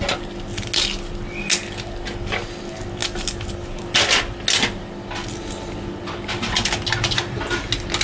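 Aluminium foil crinkling and rustling, with irregular small taps and clicks as pieces of sliced onion, leek and pepper are dropped and pressed onto fish fillets lying on the foil; a few louder crinkles come about halfway through.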